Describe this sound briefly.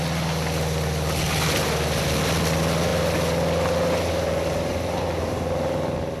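Subaru Forester's flat-four engine running hard under load as the car ploughs through deep mud.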